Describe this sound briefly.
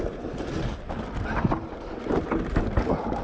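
Mountain bike rolling down a rough grassy dirt track: tyre noise with frequent knocks and rattles from the bike over bumps, and some wind on the microphone.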